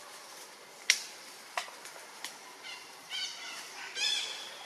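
A sharp click about a second in, then two short, high-pitched squeals from a baby long-tailed macaque about three and four seconds in.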